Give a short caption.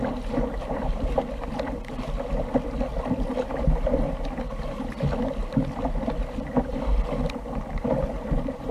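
Choppy sea water lapping and slapping against a fishing kayak's hull, with wind buffeting the microphone and scattered small knocks.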